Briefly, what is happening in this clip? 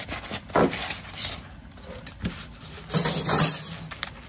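Black fabric stove pouch being handled and laid out, its cloth rustling and rubbing.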